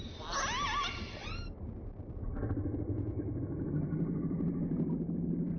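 Killer whale calls: a high falling whistle, then a warbling call that wavers up and down and stops abruptly about a second in. A deep underwater rumble follows, louder than the calls, with a low steady hum under it.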